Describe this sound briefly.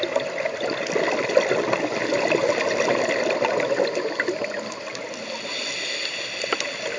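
Scuba diver breathing through a regulator underwater.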